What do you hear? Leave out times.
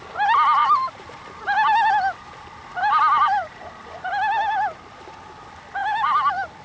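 Common loon calling.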